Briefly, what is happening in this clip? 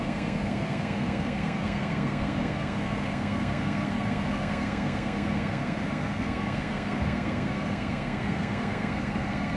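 Fire trucks' engines idling, a steady low hum.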